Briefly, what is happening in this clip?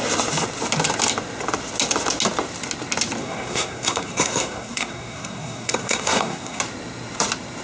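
Irregular light clicks and taps, a few close together at times, with soft rustling between them.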